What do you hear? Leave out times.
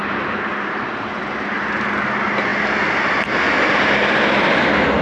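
A passing motor vehicle.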